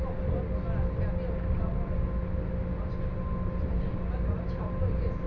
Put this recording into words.
from Zhongxiao Fuxing station to Songshan Airport station, Sony PCM D50 + Soundman OKM II